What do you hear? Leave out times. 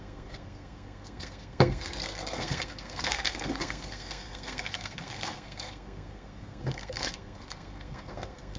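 A sharp knock.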